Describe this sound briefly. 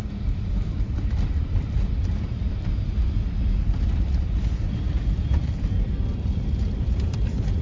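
An engine running steadily with a heavy, low rumble.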